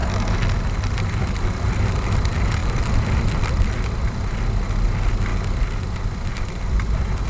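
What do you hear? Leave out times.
A vehicle moving along a trail: a steady low rumble.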